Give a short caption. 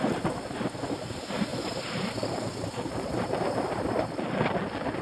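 Wind buffeting the microphone of a camera on a moving bicycle.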